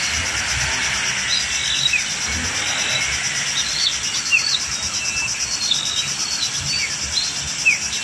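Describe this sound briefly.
Insects droning steadily at a high pitch.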